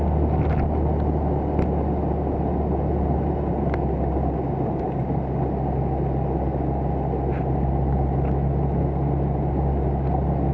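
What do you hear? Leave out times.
Small motorboat engine running steadily at constant speed, a low, even drone.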